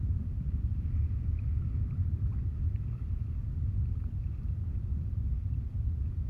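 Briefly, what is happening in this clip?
Steady low rumble of wind and sea on an action camera's microphone, fluctuating without a break.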